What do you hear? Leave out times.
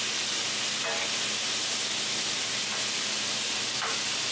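Food sizzling in a frying pan on the stove: a steady hiss with a few brief pops or clicks.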